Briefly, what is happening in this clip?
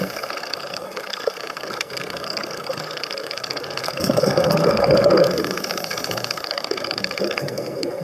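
Scuba diver breathing through a regulator underwater.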